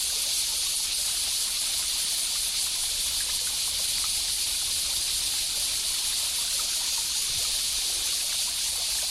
隆昌村, Donghe Township - Cicadas and streams
Cicadas sound, The sound of water streams
都蘭林場 Donghe Township, Taitung County, Taiwan, 6 September 2014